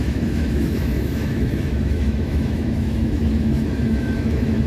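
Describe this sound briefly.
Freight cars of a CSX mixed manifest train rolling steadily past at very slow speed, a continuous low noise of steel wheels on rail with a constant hum.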